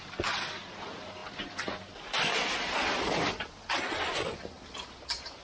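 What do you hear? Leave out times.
Wet concrete sliding down a metal chute and being shoved and spread with a shovel and rakes: irregular scraping, with knocks of the tools against the chute and rebar. A faint steady low hum.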